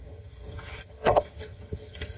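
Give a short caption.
Hands handling food on a wooden cutting board: a soft rub.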